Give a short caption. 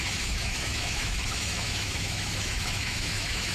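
Water pattering and splashing steadily, with scattered small drips and splashes.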